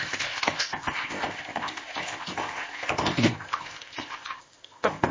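Water pouring from a plastic bottle into a plastic bowl of pickle brine while a wooden spoon stirs it, splashing and sloshing; the splashing dies away near the end, followed by a short knock.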